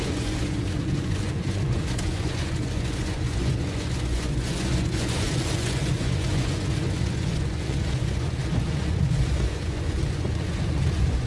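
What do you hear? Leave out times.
Heavy rain falling on a car's windscreen and roof, heard from inside the cabin over the steady hum of the car's engine and tyres on the wet road.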